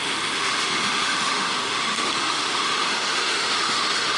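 Steady background hiss with one short click about two seconds in.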